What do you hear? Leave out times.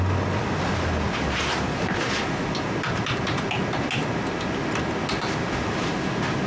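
Computer keyboard being typed on.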